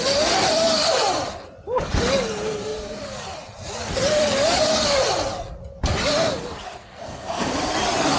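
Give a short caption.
Sur-Ron L1e electric dirt bike passing several times, its motor whine rising and falling with the throttle over tyre and wind noise. Each pass swells and fades, and the sound cuts off abruptly between short clips.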